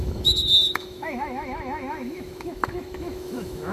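A short, sharp blast on a dog-training whistle about half a second in, recalling a Boykin spaniel puppy to bring in its retrieve. It is followed by a man's wavering, warbling call to the puppy, lasting about a second.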